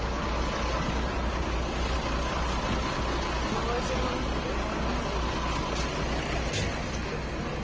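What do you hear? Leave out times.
A large vehicle's engine running steadily with a low rumble, and a sharp knock late on.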